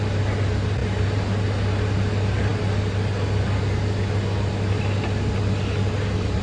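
A steady low machine hum with an even background rush, unchanging throughout.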